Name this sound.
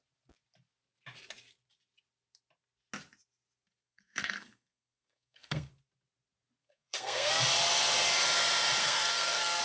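hair dryer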